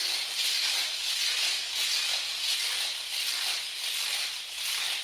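Pink weighted smart hula hoop spinning round the waist, its weighted ball running on the track of the segmented plastic band with a continuous rattling whir. The rattle swells and fades in a steady rhythm, about once a turn.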